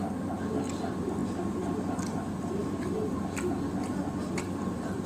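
Close-up eating sounds: scattered wet clicks and smacks of chewing and of fingers working rice and fish curry on a steel plate, over a steady hum with a soft regular ticking.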